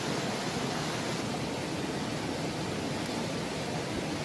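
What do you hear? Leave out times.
Steady rush of a stream and small waterfall running over rocks.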